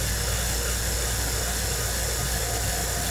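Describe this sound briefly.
Electric vacuum pump running steadily, a low hum under a hiss, while it pumps the air out of a bell jar.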